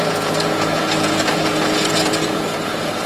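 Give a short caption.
Farmall tractor engine running steadily while pulling a side-delivery hay rake, with rattling from the rake.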